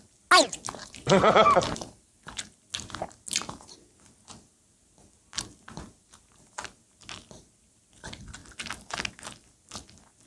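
A small Maltese dog biting and licking at a fresh strawberry held in fingers: scattered wet mouth clicks and small crunches. About half a second in comes a brief voice-like sound, the loudest thing.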